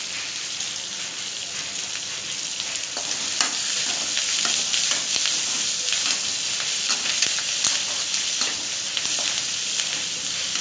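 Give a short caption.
Sliced onions frying in oil in a metal kadai, sizzling steadily while a slotted metal spatula stirs them, with occasional sharp knocks of the spatula against the pan.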